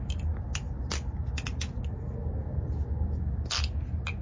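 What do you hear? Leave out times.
Balisong (butterfly knife) being flipped: its handles and blade clack against each other in sharp metallic clicks, singly and in quick runs at an irregular pace, with short pauses between tricks.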